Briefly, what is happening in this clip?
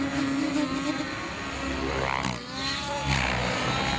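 Radio-controlled model helicopter flying overhead: its motor and rotor blades run continuously, the pitch repeatedly rising and falling as it manoeuvres.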